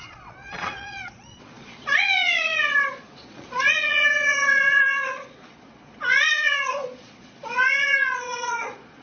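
A cat meowing loudly and repeatedly: after a faint meow near the start come four long, drawn-out meows, each sliding up in pitch and then gliding slowly down, with short pauses between them.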